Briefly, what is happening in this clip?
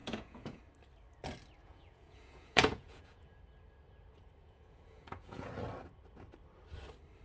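Scattered knocks and clicks of hand tools handled against a plywood wall while marking it out.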